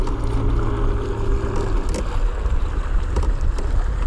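Wind rumbling and buffeting on the camera microphone over the kayak, with a faint steady hum that stops about two seconds in and a few light clicks.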